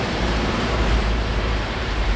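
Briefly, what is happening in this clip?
Wind rumbling on the microphone over a steady outdoor background noise.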